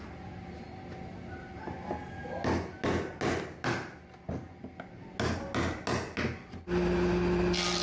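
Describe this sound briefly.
Groups of sharp wooden knocks and clacks as bar clamps are set on a glued, laminated bent-wood frame.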